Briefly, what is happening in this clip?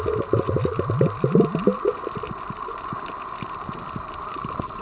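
Muffled underwater sound picked up by a camera below the surface: a steady wash of water noise.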